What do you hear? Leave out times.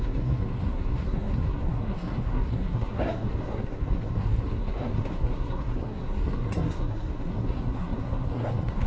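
Limited express train running at speed, heard from inside the carriage: a steady low rumble of wheels and running gear on the rails, with a few sharper knocks from the track along the way.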